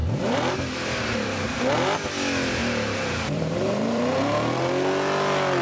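BMW 740i's V8 engine revving hard, its pitch rising and falling several times as the car is driven on loose dirt, with a broad hiss of tyres and flung dirt underneath.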